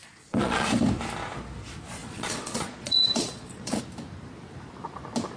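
Handheld infrared thermometer being picked up and aimed, with rubbing and light clicks of handling, and one short high beep about two and a half seconds in as it takes a reading.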